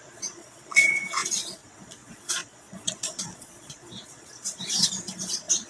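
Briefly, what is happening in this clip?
Close-up mukbang eating sounds: lip smacking, chewing and sucking on boiled chicken picked off the bone by hand, heard as a scatter of short wet clicks.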